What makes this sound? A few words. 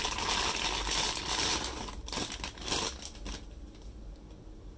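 packaging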